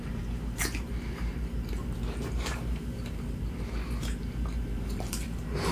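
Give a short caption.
Close-miked chewing of creamy chicken alfredo pasta: soft wet mouth sounds and scattered sharp little clicks, over a steady low hum.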